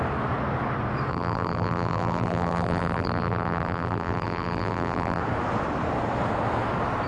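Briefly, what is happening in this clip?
Killdeer calling: short, high, sharp notes repeated many times, sometimes in quick runs.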